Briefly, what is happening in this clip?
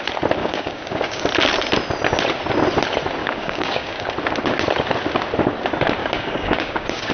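Fireworks going off: a dense run of sharp bangs and crackling firecrackers, with two brief falling whistles.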